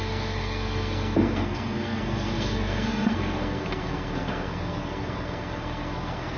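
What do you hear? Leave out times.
Heavy diesel engine running steadily.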